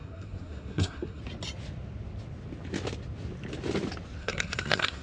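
A handful of light clicks and knocks, spread out, the sharpest right at the start and a quick cluster of them near the end.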